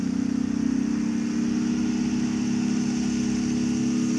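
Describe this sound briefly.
Engine and propeller of a Harvard-replica ultralight aircraft at full power on its takeoff run.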